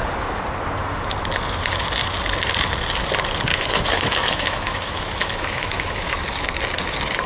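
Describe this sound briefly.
Bicycle tyres rolling over a gravel trail: a steady crunch with many small clicks from loose stones under the wheels.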